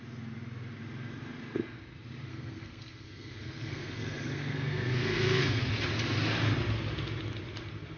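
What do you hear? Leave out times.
A motor vehicle passing by.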